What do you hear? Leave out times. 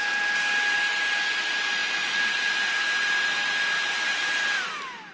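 Battery-powered fan unit for air-conditioned work clothing running at high speed, a steady whine over rushing air.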